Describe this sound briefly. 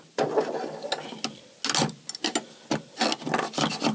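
A metal spatula prying 3D-printed ABS parts off a perforated, PCB-type build plate: an irregular run of sharp clicks and snaps as each part's raft breaks free of the holes it was printed into.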